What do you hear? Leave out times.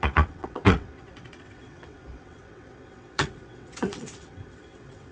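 Scattered knocks and clatters of kitchen work in a small wood-panelled caravan kitchen: cupboard doors opening and shutting and things being set down on the wooden counter.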